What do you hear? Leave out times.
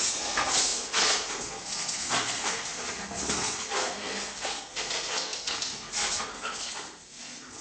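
A dog barking and whining in repeated short bursts.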